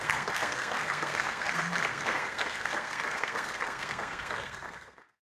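Audience applauding, a dense patter of many hands clapping that starts just after the speech ends and is cut off abruptly near the end.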